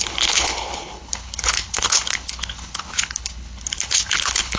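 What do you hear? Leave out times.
Wrapper of a 2020 Panini NASCAR trading card pack crinkling and tearing as it is pulled open by hand, a pack that is hard to open. Irregular crackles.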